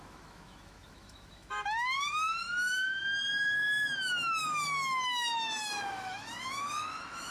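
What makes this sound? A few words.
police siren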